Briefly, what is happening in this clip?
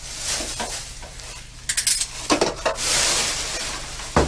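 Metal handcuffs clinking and ratcheting as they are closed on a man's wrists, in several spells of rattling.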